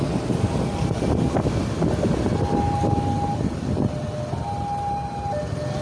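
Motorcycle and truck traffic running. From about two and a half seconds in, a railway level-crossing alarm sounds a two-tone high-low signal, each tone held about a second, warning of an approaching train.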